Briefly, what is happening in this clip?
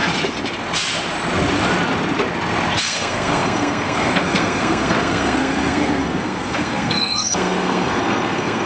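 Heil 7000 automated side-loader garbage truck's diesel engine running as its hydraulic arm grips and lifts a curbside cart, with several short, sharp air hisses from the brakes.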